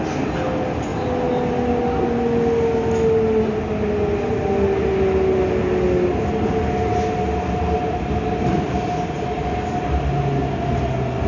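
Running noise inside a Keikyu 600 series electric train car: a steady rumble of wheels and body. Over it, a motor whine falls slowly in pitch, as the train slows.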